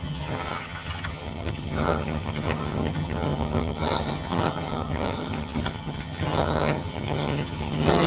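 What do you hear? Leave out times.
Mountain bike rolling over a dirt singletrack: steady tyre noise on dirt and stones, with many small knocks and rattles from the bike over roots and rough ground.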